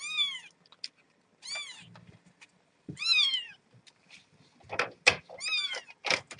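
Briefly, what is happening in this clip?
Newborn kittens, about two days old, mewing.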